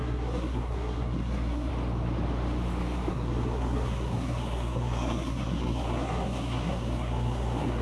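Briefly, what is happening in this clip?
Engine of a wooden motorboat running steadily under way, with water rushing along the hull and wind buffeting the microphone.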